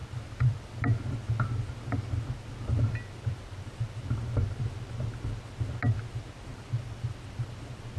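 Enduro mountain bike rolling slowly down a loose gravel track: a steady low rumble with scattered clicks and rattles from the bike and stones, the two sharpest about half a second in and about five and a half seconds in.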